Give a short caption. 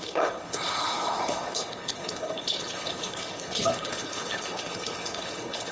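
Onion-and-mutton gravy trickling and dripping through a steel mesh strainer into a steel pot.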